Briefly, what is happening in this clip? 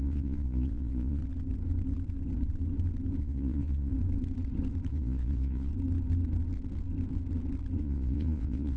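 Steady low rumble of wind buffeting the microphone of a handlebar-mounted GoPro Hero 3 on a moving road bike, mixed with road rumble carried through the mount.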